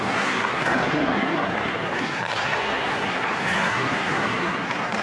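Echoing ice-rink noise: a steady scraping hiss of skate blades on the ice, with a few sharp clicks of sticks and puck.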